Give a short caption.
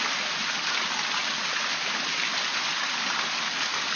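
Small waterfall pouring down a stone wall and splashing into a creek pool: a steady, even rush of falling water.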